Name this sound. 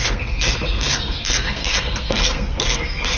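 ratchet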